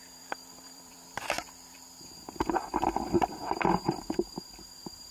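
Footsteps and scuffing on a forest trail: a sharp double knock about 1.3 s in, then a run of irregular steps and scrapes for about two seconds, and a few lighter steps after. Two steady high insect tones drone behind.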